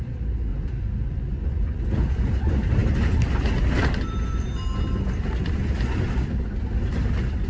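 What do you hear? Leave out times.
City bus on the move.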